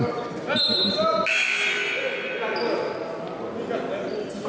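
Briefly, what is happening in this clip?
Basketball bouncing on a hardwood gym floor in a game, with several impacts, players' voices and the echo of a large hall.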